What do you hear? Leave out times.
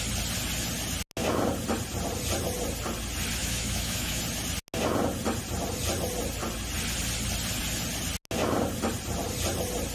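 Sliced bell peppers sizzling in hot oil in a pan as they are stir-fried with wooden chopsticks.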